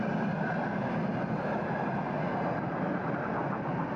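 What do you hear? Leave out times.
ER2 electric suburban train approaching and passing close by at speed.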